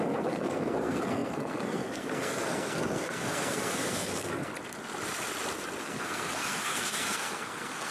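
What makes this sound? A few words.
river water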